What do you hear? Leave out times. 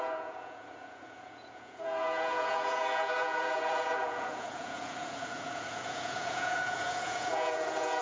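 Canadian Pacific GE AC4400CW locomotive's chime horn sounding the grade-crossing signal: two long blasts, a short one and a long one.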